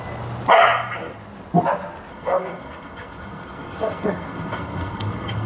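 Border collie barking: one sharp, loud bark about half a second in, followed by a few softer short barks.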